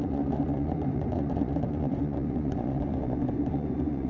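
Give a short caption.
Airbus A321neo cabin noise in flight, heard at a window seat over the wing: a loud, even rush of engine and airflow noise with a steady low hum.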